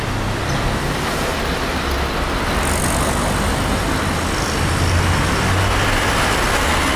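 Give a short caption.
Street traffic: car engines running and tyres on the road as vehicles pass.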